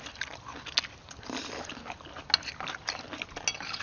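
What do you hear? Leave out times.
Metal spoons clinking and scraping against ceramic bowls of rice and sauce while people eat, in irregular light clicks.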